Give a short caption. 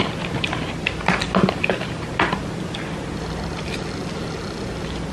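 Metal fork digging and scraping in a styrofoam takeout container of loaded fries.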